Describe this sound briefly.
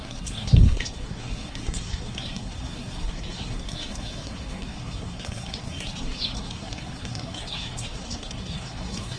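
Finches chirping in short, high calls scattered throughout, over a steady rushing noise like running water.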